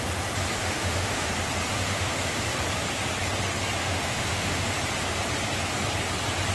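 Mountain stream rushing over boulders in small cascades: a steady, even rush of water.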